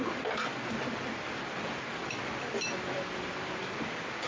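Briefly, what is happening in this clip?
Steady hiss of heavy rain.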